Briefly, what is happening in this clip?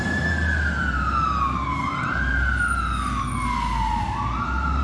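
Fire truck siren wailing.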